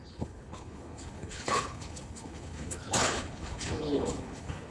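Badminton rackets hitting a shuttlecock during a rally: two sharp strikes about a second and a half apart, the second louder. A faint voice comes in near the end.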